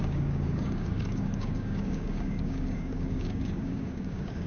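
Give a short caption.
Dog chewing and smacking on chunks of pork from a steel bowl.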